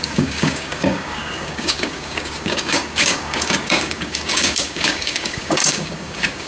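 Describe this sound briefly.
A plastic radio housing being handled and turned over during disassembly: scattered plastic clicks, knocks and rattles.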